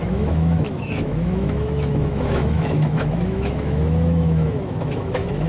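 Car crusher's engine-driven hydraulic power unit running steadily, with a whining tone above the engine that slowly rises and falls.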